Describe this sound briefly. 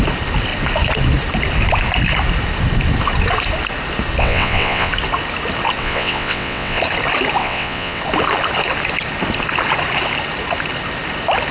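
Kayak paddling.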